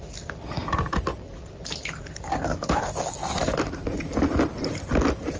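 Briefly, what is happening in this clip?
Close-miked biting and chewing of a large block of wet chalk.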